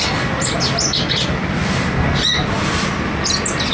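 Caged songbird giving short, high chirps in three quick groups: one in the first second or so, a brief one past the middle, and one near the end.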